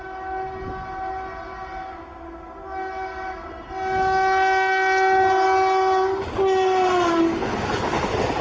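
Indian Railways electric locomotive's horn sounding in repeated long blasts as the express approaches. The last blast is the loudest and drops in pitch as the locomotive passes. The coaches then roll by with a rushing rumble and wheel clatter over the rails.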